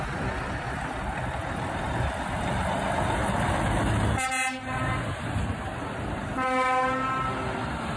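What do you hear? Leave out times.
Heavy trucks' diesel engines running as they drive past.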